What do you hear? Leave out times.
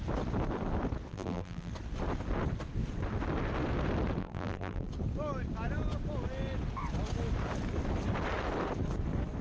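Wind buffeting a raft-mounted camera's microphone in uneven gusts, over the steady rush of fast river water around an inflatable raft.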